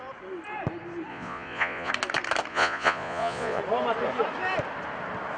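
Players' voices calling and shouting across an open football pitch, with a short burst of about a dozen hand claps a little over a second in.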